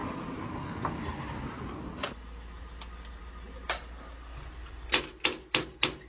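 A quick run of about seven sharp clicks or knocks, roughly three a second, near the end, after two single clicks, over a faint low hum.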